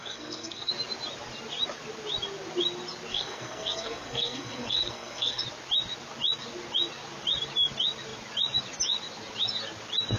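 A bird repeating a short, high chirp about twice a second, growing a little louder as it goes on. One faint click sounds near the end.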